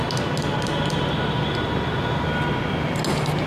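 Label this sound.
background noise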